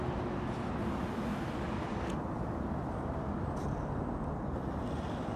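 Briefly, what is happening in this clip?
Scania K400 double-decker coach's six-cylinder diesel engine running as the bus moves off.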